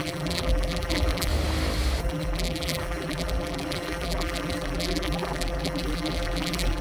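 Mercury 135 Optimax two-stroke outboard running at a steady cruising speed, a constant drone under wind buffeting the microphone and water rushing past the hull.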